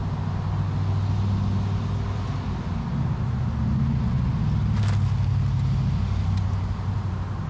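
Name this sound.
brake parts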